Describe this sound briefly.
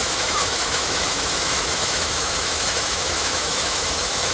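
Steady rushing of the Dreimühlen waterfall: falling water making an even, unbroken hiss.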